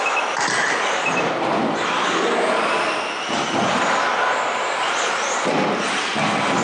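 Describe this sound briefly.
Radio-controlled 2WD buggies racing on an indoor track: high motor whines rise and fall as they speed up and slow down, over a steady rush of tyres. Several sharp knocks come from cars landing jumps or striking the track boards.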